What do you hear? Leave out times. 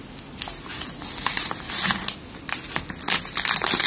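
A parcel's cardboard box and wrapping being torn open and crumpled by hand.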